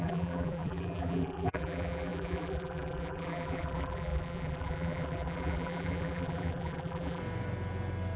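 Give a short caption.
City street ambience: background voices and street noise.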